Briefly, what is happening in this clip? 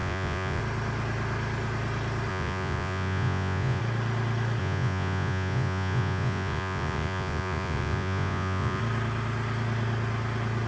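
Kubota L2501 compact tractor's diesel engine running at a steady speed while its front loader lifts and carries an engine block on a chain.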